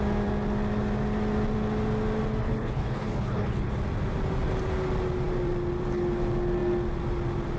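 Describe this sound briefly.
Seat Leon Cupra 280's turbocharged 2.0-litre four-cylinder engine under hard acceleration, heard from inside the cabin, its pitch climbing slowly through long pulls.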